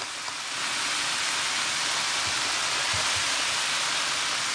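Chickpeas frying in oil in a pot, a steady sizzling hiss, with one light knock near the start.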